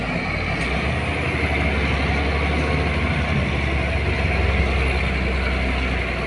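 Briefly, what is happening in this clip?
Heavy truck's diesel engine rumbling as it drives off.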